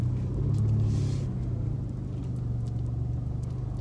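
Steady low engine and road hum heard from inside a moving car's cabin, briefly louder about a second in.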